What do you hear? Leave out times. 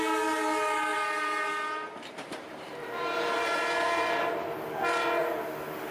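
A Metro-North train's air horn sounds a chord of several notes in a string of long and short blasts, the warning for a road grade crossing.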